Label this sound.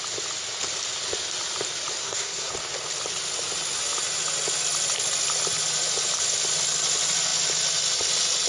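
footsteps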